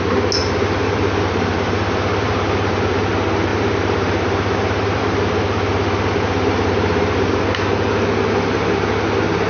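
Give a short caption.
Suzuki Lets 5's fuel-injected 49cc engine idling steadily, a low even hum.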